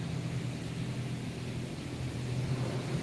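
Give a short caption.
Automatic tunnel car wash heard from inside the car: a steady low rumble of the wash equipment with water and foam running over the glass.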